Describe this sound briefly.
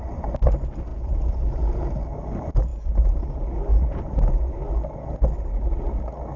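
BMX bike ridden over a dirt track, heard from a camera mounted on the bike: a loud, steady rumble of tyres on dirt and air on the microphone, with many sharp knocks from bumps.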